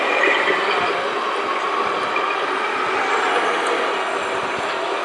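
Radio-controlled model construction machines working: a steady mechanical whirr from a model excavator and tip truck, over a continuous outdoor background hum.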